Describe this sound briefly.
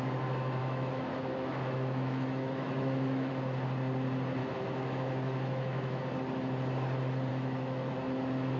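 Kohler engine on a zero-turn mower running steadily at its 3600 RPM fast speed setting with the mower deck engaged, the governor holding the speed constant as the load changes.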